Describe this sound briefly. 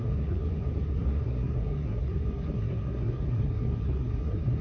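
Steady cabin noise inside an Embraer 195 airliner on approach: a deep rumble of airflow and its two GE CF34-10E turbofan engines, with a thin steady whine above it.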